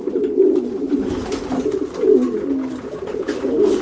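A loft of racing pigeon cocks cooing, many birds at once, their coos overlapping into one steady low chorus.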